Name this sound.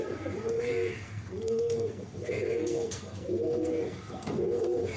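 pigeon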